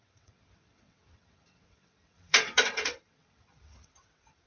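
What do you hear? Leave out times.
Aluminium frying pan set down on top of a kerosene heater.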